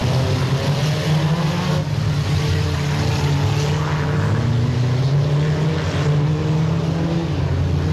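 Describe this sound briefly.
A pack of enduro derby car engines racing at full throttle around a dirt track, several pitches rising and falling over one another. The din is loud and continuous.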